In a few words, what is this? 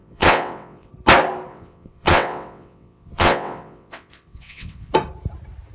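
pistol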